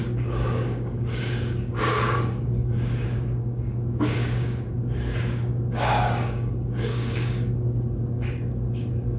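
A man breathing hard after heavy exercise, out of breath and recovering: short, heavy breaths in and out, roughly once a second and unevenly spaced.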